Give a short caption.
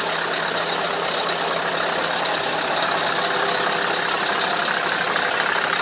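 Scania R500's V8 diesel idling steadily.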